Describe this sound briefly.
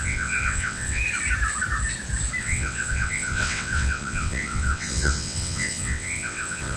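Birds chirping in quick, busy runs of short notes, with a steady thin high-pitched tone above them and an irregular low rumble underneath.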